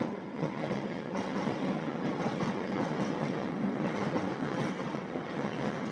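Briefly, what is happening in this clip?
Railway tank wagons rolling past on the yard tracks, their wheels clattering over rail joints and points.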